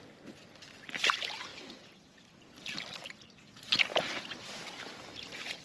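Water sloshing and splashing in an ice-fishing hole as a crappie is released by hand and slips back into the water, with a few separate splashes.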